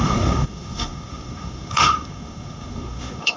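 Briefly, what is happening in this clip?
A knife and spatula clinking and tapping against a ceramic baking dish as a baked cauliflower is cut and served.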